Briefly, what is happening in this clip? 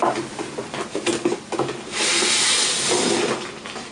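Picture card being slid out of a wooden kamishibai theatre frame.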